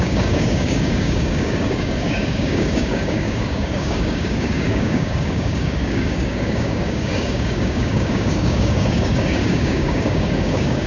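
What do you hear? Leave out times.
Boxcars of a freight train rolling past close by: a steady noise of steel wheels on the rails, with the clicking of wheels over the rail joints.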